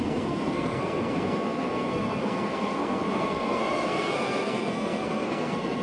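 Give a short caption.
Ultralight aircraft's engine and propeller heard from on board under heavy wind rush during a landing approach.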